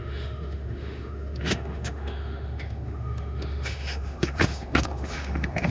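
A steady low rumble with a few sharp clicks and knocks, two about one and a half seconds in and a quicker group of three near the end, from the dash switches and controls of an older truck's cab being handled before starting the engine.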